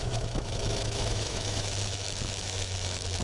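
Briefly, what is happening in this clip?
Kawasaki inline-four motorcycle engine running under way, heard from an onboard camera with wind rush over the microphone.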